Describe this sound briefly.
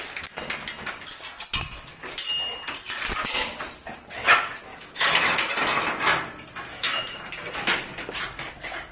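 Belgian Malinois whining in its kennel, amid scuffing and knocking noises.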